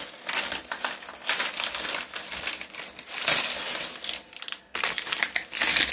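Plastic wrapping of a spaghetti packet crinkling and rustling as it is handled, an irregular run of crackles.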